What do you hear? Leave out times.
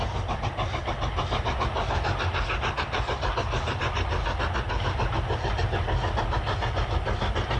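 Steady mechanical running noise with a fast, even pulse, continuous throughout.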